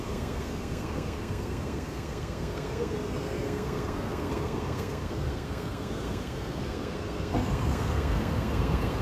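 Steady low rumble of road traffic or a moving vehicle, with a faint steady hum that stops about seven seconds in, where the rumble grows louder.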